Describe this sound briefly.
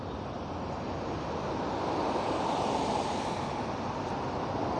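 Road traffic going by: vehicles pass one after another, the noise swelling and fading several times.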